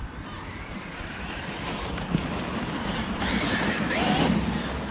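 Traxxas Maxx RC monster truck with a Surpass 4076 2200kv brushless motor driving over sand, its motor and tyres growing louder and loudest about four seconds in.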